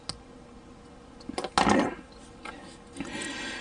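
Hobby knife scraping and nicking a small plastic model-kit part to clean up its edge: a sharp click near the start, a few small clicks about one and a half seconds in, and a short faint scraping near the end.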